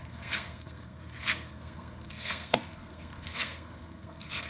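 A chef's knife scoring a mango half crosswise on a wooden cutting board, with soft cuts coming about once a second and one sharper tick near the middle.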